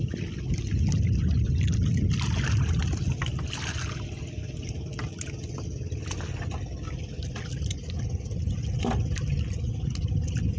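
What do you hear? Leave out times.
Water trickling and splashing off a wet fishing net as it is pulled aboard a small wooden outrigger boat by hand, over a low steady rumble. Scattered small clicks and rustles come from the net and its floats being handled.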